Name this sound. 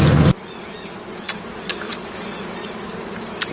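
honeybee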